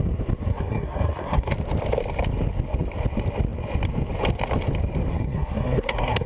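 Wind buffeting the microphone of a camera riding on a fat-tire mountain bike at speed, over a low rumble of the fat tyres on the dirt trail and irregular knocks and rattles from the bike over bumps.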